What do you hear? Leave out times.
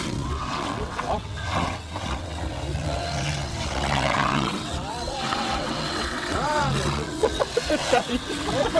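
Electric radio-controlled helicopter in flight: a steady drone from its spinning rotor.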